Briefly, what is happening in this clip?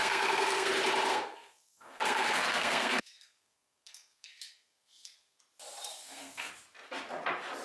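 Pneumatic stapler fired into the ceiling.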